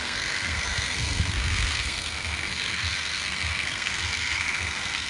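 Electric dog-grooming clippers with a 3F blade running steadily while clipping through a dog's coat.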